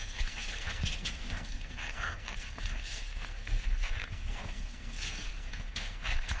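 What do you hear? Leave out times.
Crushed ice crunching and rattling with scattered knocks as gloved hands dig iced fish out of a fish hold, over a steady low hum.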